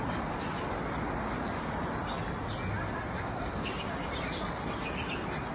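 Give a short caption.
Small birds chirping in short, scattered bursts over a steady background of outdoor noise.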